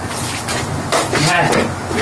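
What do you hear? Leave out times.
A stick striking a hanging piñata, with sharp whacks coming at irregular intervals.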